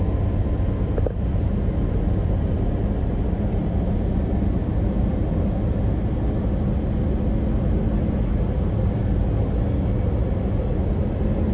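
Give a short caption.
Steady low drone of a vehicle engine and tyres on the road while driving at highway speed.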